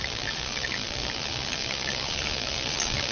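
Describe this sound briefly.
Water trickling steadily in a rock-lined bird bath pool, with a few faint ticks over it.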